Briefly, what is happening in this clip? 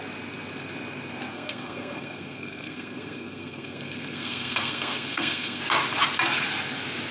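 Chopped raw banana pieces sizzling in a saucepan on a gas stove.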